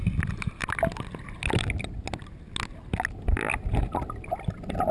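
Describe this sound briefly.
Water sloshing and gurgling around a GoPro camera's housing as it moves through the surface and underwater with a swimmer's strokes. Irregular sharp splashes and knocks come throughout.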